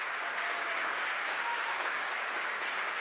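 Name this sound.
crowd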